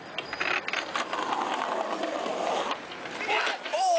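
Skateboard wheels rolling over stone paving: a rough, steady rumble broken by scattered sharp clicks as the wheels cross the tile joints.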